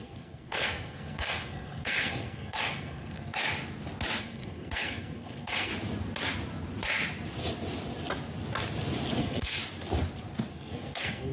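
A hand tool striking over and over in a steady rhythm, about three sharp chops every two seconds.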